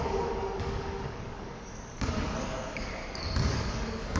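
Basketball being dribbled on a hardwood gym floor: a few separate, irregularly spaced bounces.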